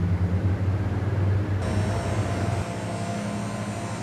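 Distant HC-130J turboprop aircraft droning overhead as a steady low hum. About two seconds in, the sound changes abruptly at an edit to a slightly quieter steady hum with a faint high whine.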